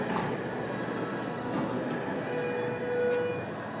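Elevator doors sliding open with a steady rolling rumble, with a short steady whine about two and a half seconds in and a few light clicks.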